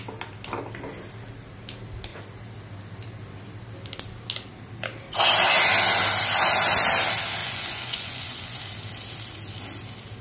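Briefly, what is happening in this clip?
Tadka (hot oil fried with spices) poured into dal in a pressure cooker.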